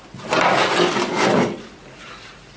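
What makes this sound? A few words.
root ball handling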